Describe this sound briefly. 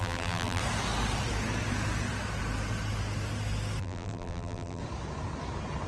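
Street traffic noise: a steady wash of passing road vehicles with a low engine drone underneath.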